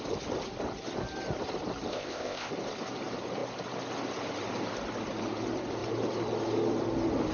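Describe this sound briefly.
Wind buffeting the microphone over rushing water, with a motor running steadily underneath.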